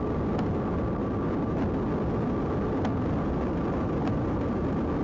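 Steady, loud road, wind and engine noise inside a police car running at about 130 mph. A steady high whine runs through it, and there are a few faint ticks.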